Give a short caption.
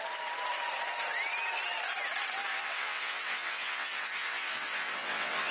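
Studio audience applauding steadily, with a few voices calling out over the clapping.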